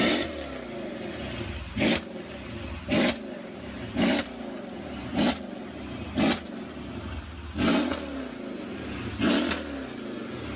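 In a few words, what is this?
car engine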